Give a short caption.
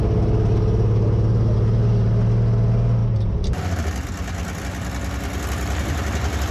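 A 1956 Chevrolet flatbed truck's 235 straight-six running while the truck is driven, heard from inside the cab.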